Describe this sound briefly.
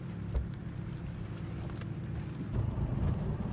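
Bass boat's outboard engine running steadily.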